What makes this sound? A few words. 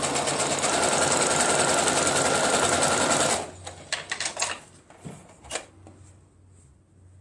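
sewing machine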